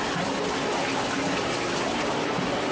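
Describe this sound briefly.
Steady rush of running, splashing water from aquarium tank filtration and water circulation.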